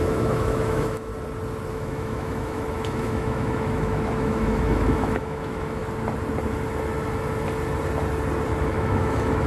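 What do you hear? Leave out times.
Rengginang (sticky-rice crackers) frying in hot oil in a pan: a steady sizzle, with a steady hum underneath.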